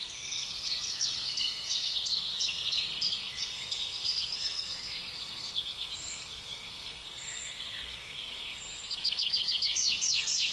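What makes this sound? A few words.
birds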